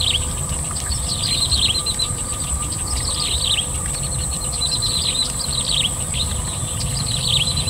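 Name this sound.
bird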